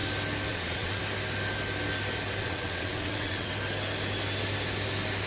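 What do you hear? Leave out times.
Hot-air rework gun blowing steadily as a chip is desoldered from a laptop motherboard: a continuous low hum under an even hiss.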